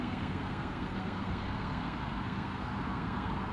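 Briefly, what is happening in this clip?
A Mercedes-Benz city bus pulling through a junction, its engine running with a strong, steady low drone.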